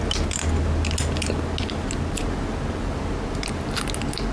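Small plastic toy pieces clicking and tapping as they are handled, with a dozen or so light, irregular clicks.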